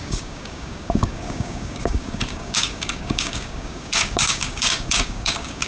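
Typing on a computer keyboard: a few scattered keystrokes, then quicker runs of key presses in the second half.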